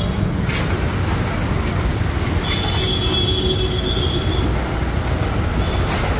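4.5 HP, 3200 W, 200-bar electric high-pressure washer running. The pump hums steadily, and the water jet starts hissing under full pressure less than a second in as it washes down motorcycles. A high steady whine sounds for about two seconds near the middle.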